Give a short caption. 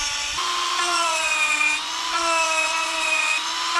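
Small high-speed rotary tool running with a steady whine, its pitch dropping and rising in steps several times as it is pressed into the work.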